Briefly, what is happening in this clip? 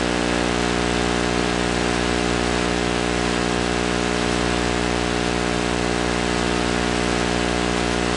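Steady electrical hum-buzz with many evenly spaced overtones, unchanging throughout. It is the kind of drone an FPV video link records when the car sits still and no real microphone sound comes through.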